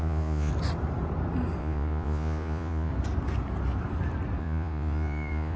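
Steady low outdoor rumble, with a few faint clicks and a faint short chirp about five seconds in.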